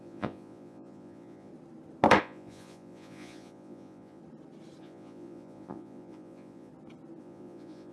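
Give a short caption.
Scattered sharp knocks and taps of plastic cutters and hands on a wooden board while cutting fondant.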